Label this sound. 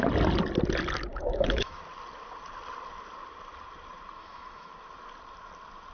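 kayak paddle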